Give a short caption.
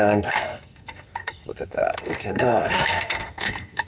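Heavy-duty steel chain links clinking and a steel padlock rattling against them as the chain is pulled tight and the padlock is fitted through the links. It comes in scattered bursts of metallic clanks.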